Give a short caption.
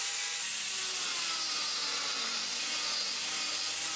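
Electric angle grinder with an abrasive disc grinding wood, a loud steady hiss of grit on wood with the motor's whine wavering up and down as the load changes.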